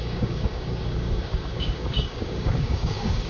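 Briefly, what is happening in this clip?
Gusty wind rumbling on the microphone over road and traffic noise from a moving vehicle.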